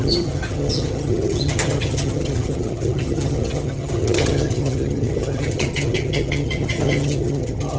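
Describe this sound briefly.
A flock of domestic pigeons cooing continuously, many birds overlapping, with wing flaps as birds take off and land.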